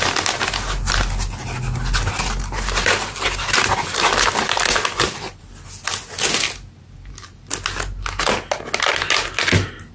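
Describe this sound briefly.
Paper packaging being torn open and unwrapped by hand, crinkling and crackling irregularly.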